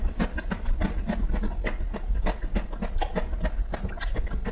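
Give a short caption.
Close-miked biting and chewing of a frozen ice cream bar: the hard coating crackles and crunches between the teeth in a dense run of quick clicks.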